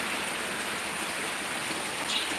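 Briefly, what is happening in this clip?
Heavy rain falling steadily, a dense even hiss, with a few brief louder knocks or splashes scattered through it.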